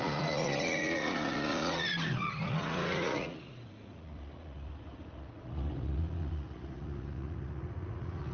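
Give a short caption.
Mercedes-AMG sedan doing donuts: the engine revs up and down while the rear tyres squeal against the pavement.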